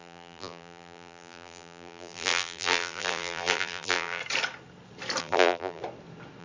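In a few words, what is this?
vegetables in pot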